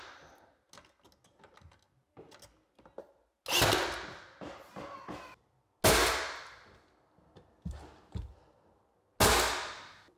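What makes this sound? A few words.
nail gun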